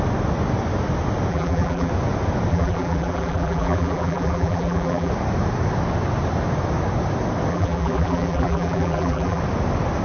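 Steady rushing of a fast-flowing river running over shallow rapids.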